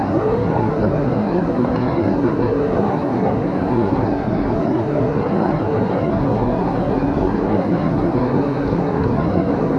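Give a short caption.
Steady rush of flowing river water, an even noise that holds level with no breaks, with a faint low hum under it in the latter part.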